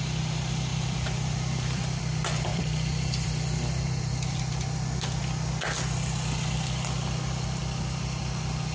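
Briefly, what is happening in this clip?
Scattered clicks and knocks from an aerosol can of engine conditioner being handled and its cap taken off.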